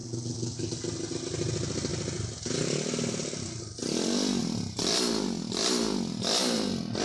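Single-cylinder four-stroke engine of a Honda Supra 125 motorcycle bored up to 200 cc, running steadily at first, then revved in a quick series of short throttle blips from about three and a half seconds in, five rises and falls.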